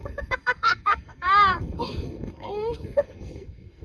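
An animal calling: a fast string of short clucking notes, then two longer calls that rise and fall in pitch.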